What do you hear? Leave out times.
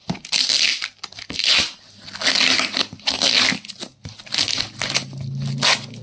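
Clear packing tape and plastic wrap being peeled and torn by hand off a cardboard parcel.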